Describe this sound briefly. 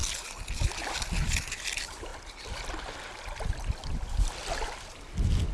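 Wind buffeting the microphone in uneven gusts, with a patchy higher hiss over it.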